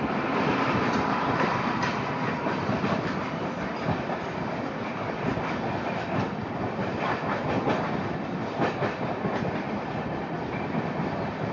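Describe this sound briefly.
Indian Railways trains at speed, heard from the window of a moving passenger coach. The coach's wheels rumble and clickety-clack over the rails, and a goods train of covered wagons rolls past close alongside on the next track.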